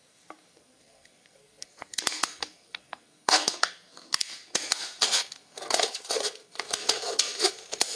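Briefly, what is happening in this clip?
Knife blade scraping and cutting into a thin aluminium drinks can, a dense, crackling run of small metallic scrapes and clicks as the can is worked against the blade.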